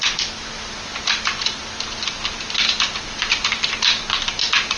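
Computer keyboard typing, faint keystrokes in short bursts with pauses between them.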